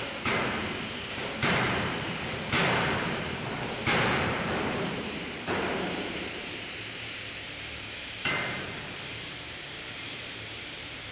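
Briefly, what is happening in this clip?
A 5-ton fully hydraulic closed-die forging hammer striking hot metal in its dies.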